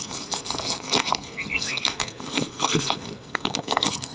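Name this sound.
plastic bag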